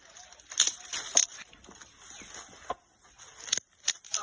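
Dry brushwood sticks rustling and crackling as they are gathered and pulled into bundles by hand, with irregular sharp snaps and clicks.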